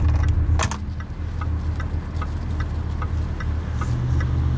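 Jaguar XJ R-Sport sedan running, a steady low engine and road hum that eases a little after the first second. A short click comes a little under a second in, and faint regular ticks come about two to three times a second.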